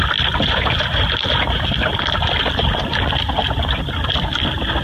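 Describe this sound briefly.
Water splashing and lapping against the hull of a small sailboat under way, with irregular sharp slaps over a steady hiss.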